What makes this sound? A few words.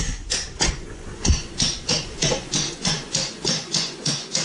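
ratchet wrench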